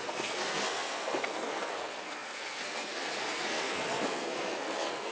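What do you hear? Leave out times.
Sea surf breaking and washing over rocks and pebbles on a rocky shore.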